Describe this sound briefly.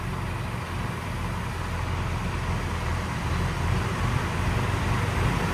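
John Deere 1640 tractor's three-cylinder diesel engine running steadily while its hydraulics tip a trailer, with the hiss of dusty grain sliding off the back onto a heap.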